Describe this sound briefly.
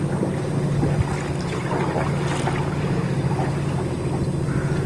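Sea kayak paddle dipping in calm water, with light splashes and drips scattered through, over a steady low hum.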